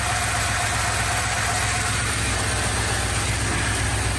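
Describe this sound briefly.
Ford 7.3-litre gasoline V8 idling steadily shortly after a cold start, at a raised cold idle of just under 1,000 rpm.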